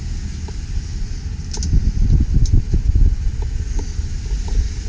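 Low, uneven rumble of the 2001 Chevrolet Silverado 2500's engine idling, mixed with wind buffeting the microphone. The rumble swells for about a second and a half in the middle, and a couple of faint clicks come about two and three seconds in.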